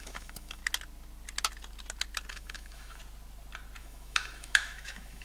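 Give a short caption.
Small sharp clicks and taps of a precision screwdriver working tiny screws out of a DJI Mavic Pro's plastic shell part, with the screws and plastic set down on a hard tabletop.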